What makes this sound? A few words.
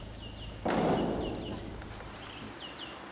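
outdoor ambience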